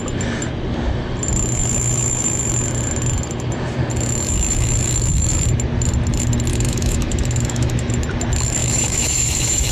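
Spinning reel clicking and whirring in runs of quick ticks while a large fish is played on the line, over a steady low rumble.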